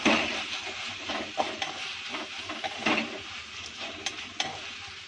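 Chopped tomatoes, onions and ginger-garlic paste sizzling in hot oil in a non-stick kadai as they are sautéed, while a wooden spatula stirs them, scraping against the pan several times.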